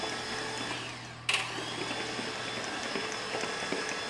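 Starter motor steadily cranking a Chevy 5.3 V8 with no compression bite, a spark test with a spark plug out, with one sharp snap about one and a half seconds in.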